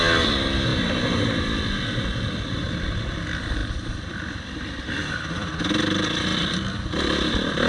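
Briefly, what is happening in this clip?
Motocross bike engine revving up and falling off again and again as it is ridden on a dirt track, its pitch rising and falling through throttle and gear changes.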